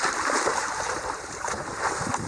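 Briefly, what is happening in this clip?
Small sea waves lapping and splashing against a windsurf board.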